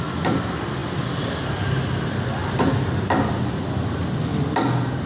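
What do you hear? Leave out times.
Sharp wooden knocks, about eight at irregular intervals, as a teppanyaki chef bangs and flips a pair of pepper mills during his show. A steady low hum runs underneath.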